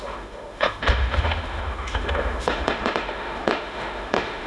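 Size-8 senrin firework shell bursting: a deep boom about a second in, then a string of sharp cracks as its many small flowers go off.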